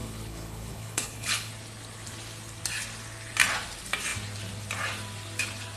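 A spatula stirring chicken pieces through a tomato-onion masala in a nonstick pan, with a light sizzle of frying. It scrapes the pan in about seven short strokes, the loudest about three and a half seconds in, over a low steady hum.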